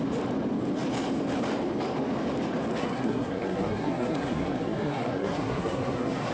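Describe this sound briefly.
London Underground Jubilee line train (1996 Tube Stock) pulling away from a station.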